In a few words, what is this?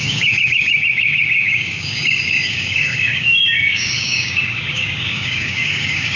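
bird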